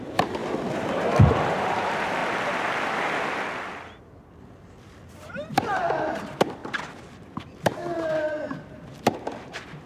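Tennis crowd applause that cuts off about three and a half seconds in. After a short hush, a rally begins: several sharp racket strikes on the ball, some followed by a short grunt from the player hitting.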